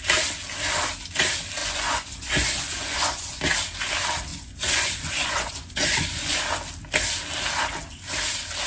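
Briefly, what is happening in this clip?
A bare hand mixing crumbled tofu with breadcrumbs and chopped vegetables in a bowl.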